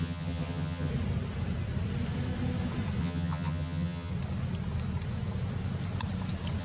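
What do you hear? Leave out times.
Outdoor ambience.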